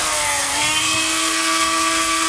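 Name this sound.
power tool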